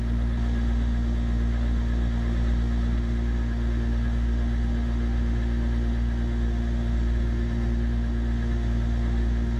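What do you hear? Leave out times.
Cessna TU-206D's turbocharged six-cylinder engine and propeller droning steadily in flight, with no change in power.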